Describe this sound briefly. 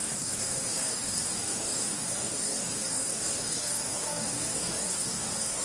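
Wire EDM machine cutting a gear.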